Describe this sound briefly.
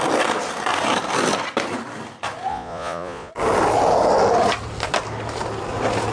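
Skateboard sounds from several clips in a row: urethane wheels rolling on concrete, sharp pops and landings, and the board and trucks scraping along ledges and curbs.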